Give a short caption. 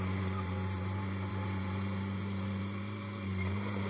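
Heavy diesel engine of earthmoving machinery running steadily at an even pitch.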